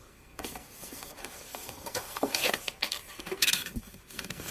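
Paper sheets from a model kit box being handled and shuffled, rustling in irregular bursts, louder in the second half.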